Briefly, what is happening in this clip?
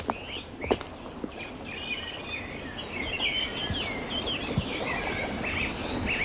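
Small songbirds chirping and twittering in many short, overlapping calls over a steady outdoor background hiss.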